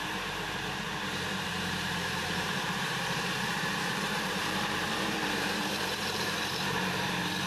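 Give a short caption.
Sonalika tractor's diesel engine running steadily while it pulls a rotary tiller through soil.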